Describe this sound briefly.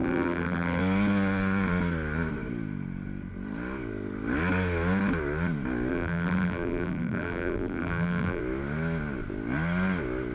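Dirt bike engine heard from the rider's own machine, revving up and dropping back again and again as the rider accelerates and shuts off along the track.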